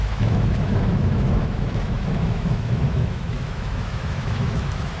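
Heavy typhoon rain falling, with a low rumble of thunder that starts suddenly and eases after about three seconds.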